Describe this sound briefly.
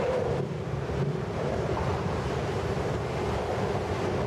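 Autorack freight cars rolling past close by: a loud, steady rumble of steel wheels on rail.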